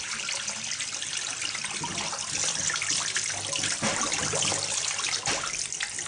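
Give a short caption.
Dishes being washed by hand in a plastic basin of water: water sloshing and splashing, with a few sharp clinks of plates and bowls knocking together.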